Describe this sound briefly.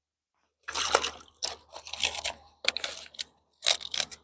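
Mussel shells crunching and clattering in irregular bursts as they are gathered by hand into a bag.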